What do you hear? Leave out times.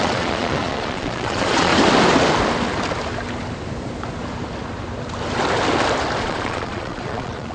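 Ocean waves.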